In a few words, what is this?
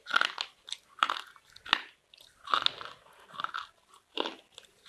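chewing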